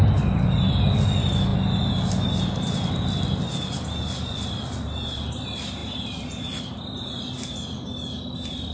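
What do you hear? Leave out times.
Crickets chirping steadily in a high, rapidly repeated pulse.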